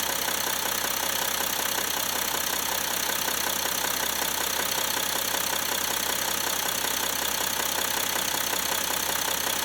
Sound effects > Vehicles
dv6 idle outside
Diesel V6 engine idling, taken outside the car with the hood open (~1m away). Recorded with my phone.
car, diesel, engine, idle, motor, v6